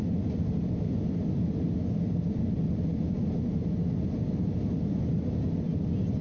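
Steady, deep cabin roar of an Airbus A320 in flight, heard from inside the cabin by a window over the wing: engine and airflow noise running evenly throughout.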